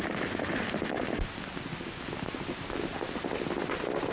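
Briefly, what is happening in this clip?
Several horses galloping: a dense, irregular patter of hoofbeats.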